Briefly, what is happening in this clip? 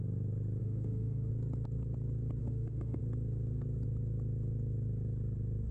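Yamaha MT-07's 689 cc parallel-twin engine running through city streets, its note rising on the throttle and dropping off it several times as the bike accelerates, shifts and slows.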